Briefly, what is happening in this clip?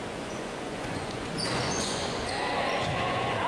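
Basketball bouncing on a wooden court floor, with players' voices calling out, echoing in a large sports hall.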